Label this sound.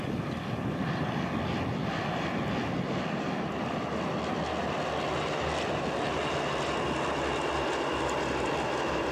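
airplane engine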